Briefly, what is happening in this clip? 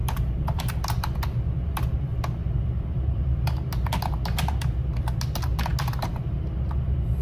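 Typing on a computer keyboard in short runs of keystrokes with pauses between them, over a steady low hum.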